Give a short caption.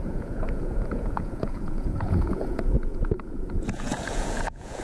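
White-water river rapids rushing, with wind buffeting the microphone.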